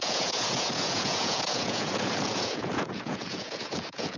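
Strong tropical-storm wind buffeting the nest cam's microphone: a loud, steady rushing that eases somewhat about three seconds in.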